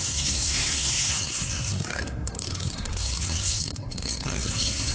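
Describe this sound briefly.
Akuma RCX 3000 spinning reel cranked steadily while playing a hooked fish, its handle, gears and rotor turning under the load of the line.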